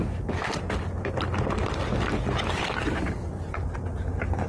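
Ration packets in plastic and foil wrappers being handled and set down: faint rustling and crinkling with a few light knocks, dying away after about three seconds.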